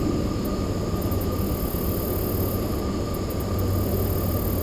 Castlewood Loop, Eureka, Missouri, USA - Castlewood Loop Train
Sound of a train passing in the woods.
17 October 2020, 16:00